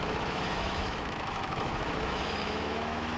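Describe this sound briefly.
Small single-cylinder lawn mower engine running on brake parts cleaner vapors, with no gasoline.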